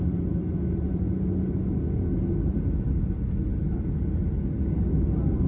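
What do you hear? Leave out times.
Boeing 737-800's CFM56 jet engines heard from inside the cabin.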